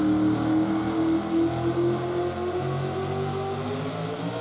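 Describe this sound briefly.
Supercharged V8 of a modified 4x4 pulling truck running at full load as it drags the sled.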